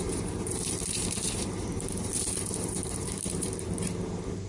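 Crisp deep-fried onion vada crackling and crunching as it is torn apart by hand: a scattered run of small, dry crackles.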